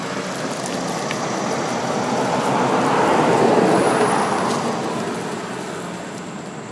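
A road vehicle passing by: a rushing noise that swells to its loudest about halfway through, then fades away.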